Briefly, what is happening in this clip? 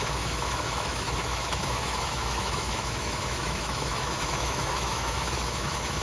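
Steady rushing of pond water churning out of an inflow pipe, over a low, even drone that does not change.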